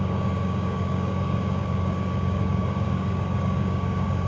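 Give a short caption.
A large diesel engine runs steadily, a loud low drone with a faint steady high whine over it. The level stays even.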